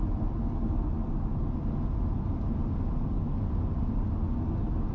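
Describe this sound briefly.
Steady engine and road noise of a van driving at an even speed, low and unbroken.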